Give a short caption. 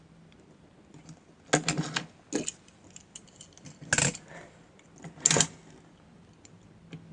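Small die-cast toy cars being handled, knocking against each other and set down on a wooden table top. A handful of sharp clacks and rattles are scattered through it.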